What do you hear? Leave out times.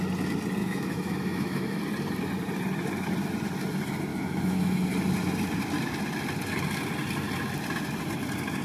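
Kubota DC70 rice combine harvester running under load while it cuts and threshes.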